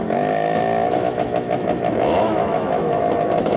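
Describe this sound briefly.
Several small motorcycle engines running and revving inside a wooden wall-of-death drum as the riders circle its floor. The pitch rises and falls with the revs.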